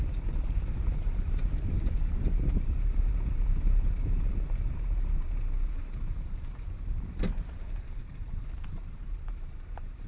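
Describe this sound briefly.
Wind buffeting the phone's microphone: a heavy low rumble that swells and eases.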